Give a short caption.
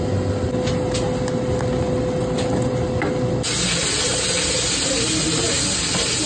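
Milk and cheese sauce simmering in a stainless saucepan while a wooden spatula stirs it, with a steady hum underneath and a few sharp knocks of the spatula against the pan.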